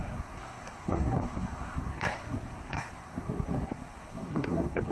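Several sharp slaps of hands and forearms on a volleyball during play. The two loudest come a little under a second apart, about two and three seconds in, with fainter hits near the end.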